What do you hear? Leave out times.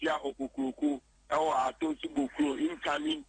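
Speech only: a person talking rapidly and without pause.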